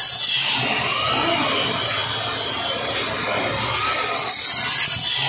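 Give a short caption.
Hand glass cutter scoring a sheet of glass along a straightedge.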